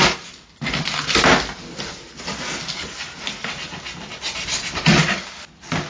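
A cardboard shipping box being torn open by hand, with tearing, scraping and rustling of its flaps and packing, and several louder rips. A dog pants through it.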